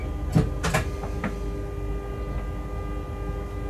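Steady hum inside a freight locomotive's cab, with several fixed tones in it. Between about half a second and one and a half seconds in come four or five sharp clicks and knocks; the first is the loudest.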